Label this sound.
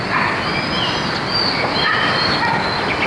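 puppy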